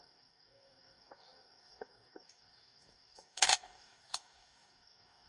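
Steady, high-pitched chirring of crickets in the night air, with a few faint clicks and one brief louder sound a little past three seconds in.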